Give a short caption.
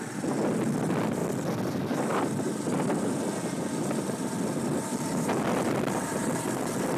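Motorcycle engine running while riding along a road, with road and wind noise over the microphone.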